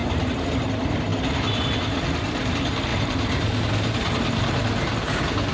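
Mobile crane's diesel engine running steadily with a low, even drone while it holds a suspended load.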